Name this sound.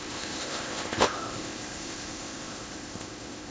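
background noise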